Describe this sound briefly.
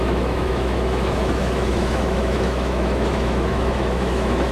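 Yanmar compact diesel tractor engine running steadily as it tows an antique side-delivery hay rake, with the rake's reel and gears clattering and rattling continuously over the engine hum.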